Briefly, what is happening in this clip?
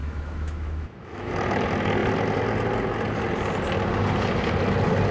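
A low steady hum.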